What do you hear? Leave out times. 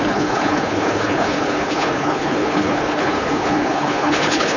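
Flat paintbrush stroking and dabbing paint onto a stretched canvas.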